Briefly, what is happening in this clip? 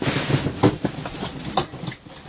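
Rustling, scraping and knocking of things being handled: a box of football cards being pulled out and moved, with the phone bumped about.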